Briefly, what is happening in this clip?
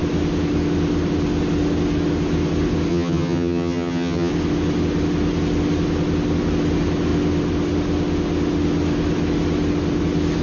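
Boat engine running steadily under way, heard from on board: a constant low hum that holds one pitch throughout.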